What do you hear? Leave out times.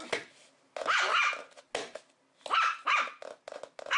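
Small puppy barking in short, high, repeated barks that come in quick clusters of two or three.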